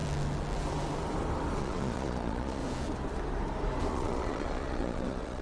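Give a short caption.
Steady rushing and rumbling noise of a city bicycle (mamachari) riding along a paved sidewalk, with wind on the handlebar-mounted microphone and tyre noise.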